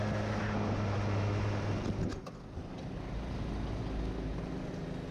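Street go-kart's small engine running at a steady speed, then dropping to a lower idle with a brief clatter about two and a half seconds in as the kart slows and stops behind another kart.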